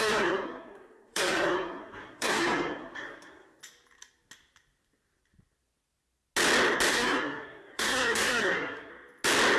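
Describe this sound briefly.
Strings of pistol shots fired in rapid succession during an IPSC stage, each shot ringing out in the enclosed indoor range.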